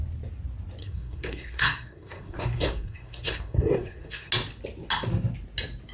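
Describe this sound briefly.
Mouth sounds of a person eating a forkful of Dan Dan noodles: slurping and chewing, heard as irregular short smacks and clicks.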